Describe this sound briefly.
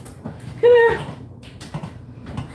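Wordless vocal sounds: about five short pitched calls that bend up and down, some long, some brief, with a few sharp clicks between them.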